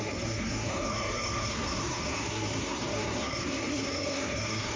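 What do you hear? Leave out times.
CWF series air-classifying ultrafine powder grinder running.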